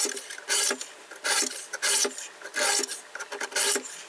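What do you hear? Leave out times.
Diamond sharpening stones of a KMFS Rival two-sided sharpener stroking along both sides of a knife blade at once.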